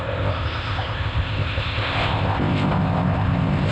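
Motor vehicle engine running, growing steadily louder with a low rumble and loudest near the end.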